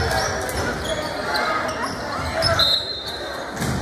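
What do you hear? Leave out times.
Basketball being dribbled on a hardwood gym court, its bounces repeating throughout under indistinct voices of players and spectators, all echoing in a large gym.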